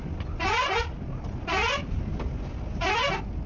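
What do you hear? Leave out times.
Steady low drone of a Volvo coach's engine and road noise, heard from the driver's cab, with a couple of short horn toots. After a cut, a quick run of about eight honks of a vehicle horn, each bending in pitch.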